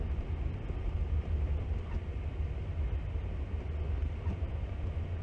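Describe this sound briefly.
Steady low rumble of a car driving slowly on a snow-covered road, tyre and engine noise heard from inside the cabin, with a few faint clicks.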